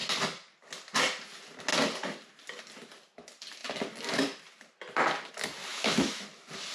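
Cardboard shipping box being opened: a knife slitting the packing tape and the box flaps and sides scraped and knocked as it is handled. About eight sharp, irregular rasps and knocks, the loudest about a second in and again around five to six seconds in.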